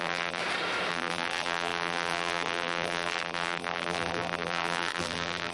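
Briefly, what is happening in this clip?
Youth ice hockey game in play: a steady rushing noise of skates on the ice.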